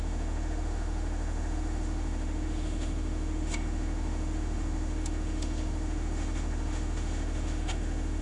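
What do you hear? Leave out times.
Kubota KH-60 mini excavator's diesel engine running steadily while digging, with scattered metallic clinks and clanks.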